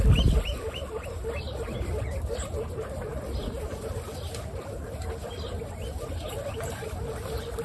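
Guinea pigs chewing thin strips of raw carrot, a fast, steady run of small crunching bites. A few short high chirps and a loud low rumble come in the first second, over a steady low rumble.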